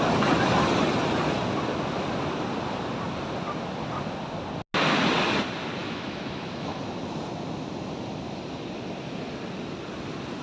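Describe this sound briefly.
Ocean surf breaking on a sandy beach, a steady wash of waves with wind on the microphone.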